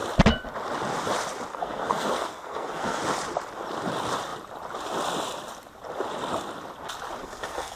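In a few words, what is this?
wind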